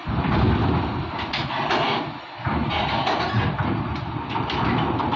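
Low-bed trailer truck hauling an excavator slowly up a ferry's steel loading ramp: the diesel engine running under load with rattling and sharp metallic clanks. The noise drops away briefly about two and a half seconds in, then picks up again.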